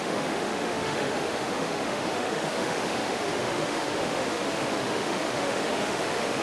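Glacial meltwater river rushing fast, a steady, even rush of water.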